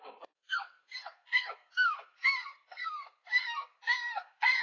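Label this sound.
puppy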